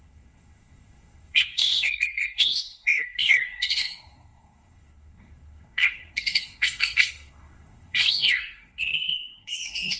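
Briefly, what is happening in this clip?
Orange-headed thrush singing loud, rapid phrases of varied whistled and gliding notes in bursts with pauses.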